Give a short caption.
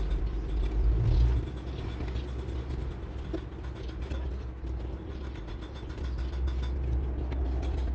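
Wires and connectors of a truck's dashboard wiring harness being handled, giving scattered light clicks and rustles.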